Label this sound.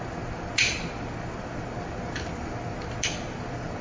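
room tone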